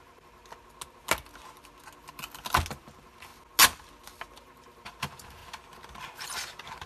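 Stiff clear plastic blister packaging being handled and opened to take out a metal wire stripper, with crinkling and rustling and several sharp clacks, the loudest about three and a half seconds in.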